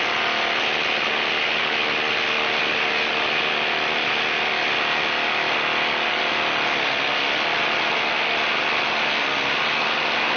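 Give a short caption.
Flex 24V brushless cordless impact driver hammering steadily as it drives a 6-inch by 1/2-inch lag screw into solid wood under heavy load.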